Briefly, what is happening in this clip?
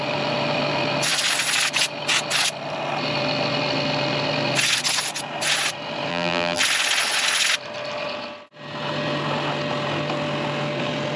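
Milling machine running and cutting metal: a steady motor hum under a continuous rough rasping cutting noise.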